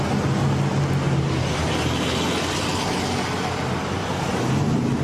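Street traffic: vehicles going by, with a steady low engine hum under a hiss that swells briefly about one and a half seconds in.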